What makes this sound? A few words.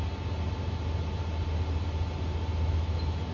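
wire stripper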